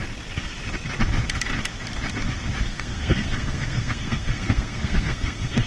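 Mountain bike riding on a dirt forest trail: a steady low rumble of tyres on dirt and wind on the camera microphone, with scattered clicks and rattles from the bike.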